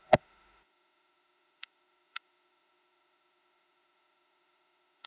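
Relacart MI-Passport MI-2 wireless microphone link dropping out as the transmitter moves out of range: the audio cuts to silence, broken by a loud pop just after the start and a few short sharp clicks, over a faint steady tone.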